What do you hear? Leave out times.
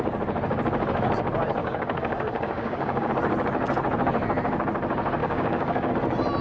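A loud, steady mechanical drone with a fast flutter, holding even throughout.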